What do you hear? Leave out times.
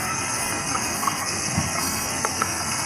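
Steady hissing background noise with a few faint clicks scattered through it.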